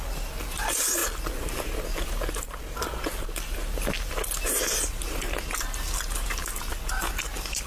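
Close-miked biting and chewing of saucy braised pork: many wet smacks and clicks, with two louder bursts about a second and a half and four seconds in. A steady low hum runs underneath.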